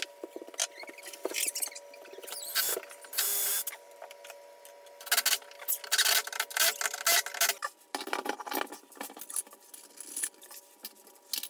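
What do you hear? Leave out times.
Intermittent scraping, rubbing and knocking from hand work: a wood block pushed into a wall opening and a porcelain wall-mounted sink handled against the wall.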